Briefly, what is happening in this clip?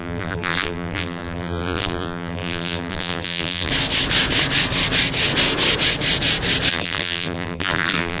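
A hand tool rubbed rapidly back and forth over paper, smoothing freshly glued paper flat onto a notebook cover.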